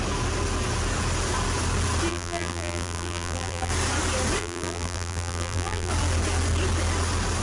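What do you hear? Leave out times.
Tour boat's engine running steadily with a deep, even drone, under wind noise on the microphone from the moving boat, with faint voices of passengers in the background.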